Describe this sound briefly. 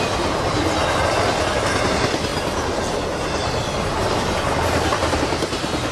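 Freight train passing close by.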